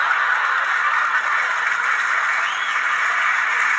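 Studio audience applauding and laughing, a steady wash of clapping that carries on through the pause, heard thin and tinny through a TV speaker.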